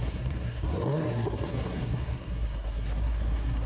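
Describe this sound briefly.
Cammed Pontiac G8 GT 6.0-litre V8 with headers and Pipes Violator mufflers idling, heard from behind the car.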